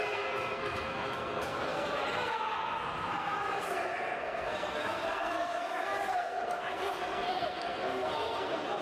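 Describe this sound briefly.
Indoor handball game: players' voices shouting and calling over one another, with the ball bouncing and thudding on the court, all echoing in a large sports hall.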